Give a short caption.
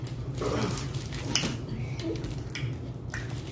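Candy wrappers being unwrapped and handled at a table: scattered soft rustles and small clicks over a steady low hum.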